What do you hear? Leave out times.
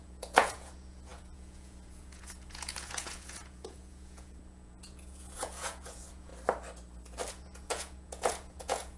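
Kitchen knife dicing peeled carrots into small cubes on a cutting board.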